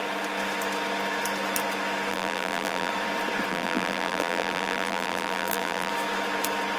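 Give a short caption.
Steady background hum with a few faint, short metallic clicks.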